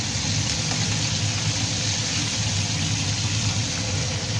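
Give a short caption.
Chicken frying in hot oil in a stainless steel pan, a steady bubbling sizzle over a steady low hum.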